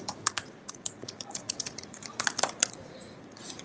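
Keystrokes on a computer keyboard: faint, irregular runs of key clicks with short pauses between them, thinning out near the end.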